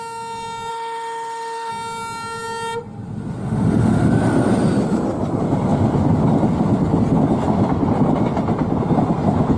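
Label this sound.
train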